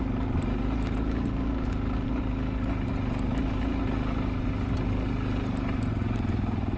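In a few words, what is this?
dirt bike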